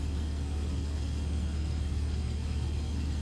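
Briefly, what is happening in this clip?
Steady low hum with a faint even hiss, unchanging throughout.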